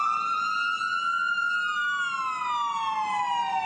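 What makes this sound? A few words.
siren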